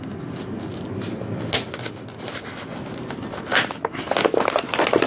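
Fingers picking and prying at a toy's clear plastic blister pack on its cardboard backing card: a faint rustle, then single sharp plastic clicks about one and a half and three and a half seconds in and a run of quick crackles near the end, as the blister resists coming open.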